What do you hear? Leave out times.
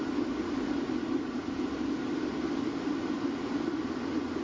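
Waste-oil burner running with its air blower: a steady, even rumble of forced air and burning oil vapour.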